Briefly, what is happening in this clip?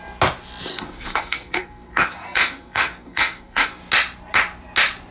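Hammer tapping on metal coin-ring tooling. A few scattered sharp taps come first.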